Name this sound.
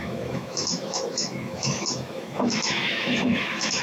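computer mouse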